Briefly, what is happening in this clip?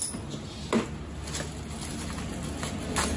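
Scattered sharp clicks and light metallic clinks of small parts being handled while assembling a plastic children's ride-on electric motorcycle.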